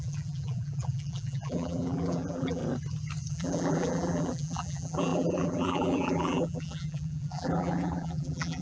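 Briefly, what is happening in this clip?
Pit bull puppies eating dry kibble from a bowl and growling at each other over the food.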